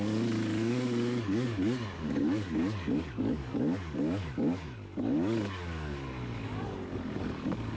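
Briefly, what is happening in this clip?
KTM two-stroke dirt bike engine revving up and down again and again as the bike is ridden.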